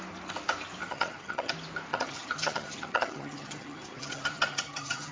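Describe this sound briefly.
A spoon stirring a milky drink in a tall glass, clinking against the glass again and again in quick, uneven strokes.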